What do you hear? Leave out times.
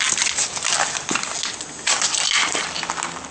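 Plastic sausage wrapper crinkling and rustling in irregular crackles as it is handled and opened for cutting.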